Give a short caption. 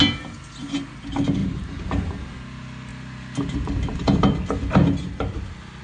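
Two-inch square steel tubing being worked into a Jeep's receiver hitch, a tight fit in the Line-X-coated bumper.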